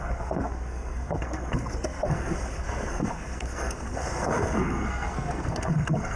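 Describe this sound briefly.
Water slapping irregularly against the hull of a small inflatable boat, over a steady low rumble of wind on the microphone.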